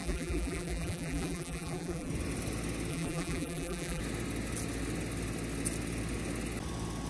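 A steady low engine drone that holds the same pitch throughout, with a faint tick about six seconds in.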